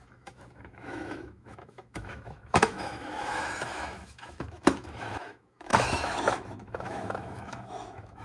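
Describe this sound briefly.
Hard plastic toy camper being handled: irregular clicks, knocks and scrapes as its door and sides are opened and it is unfolded into a playset.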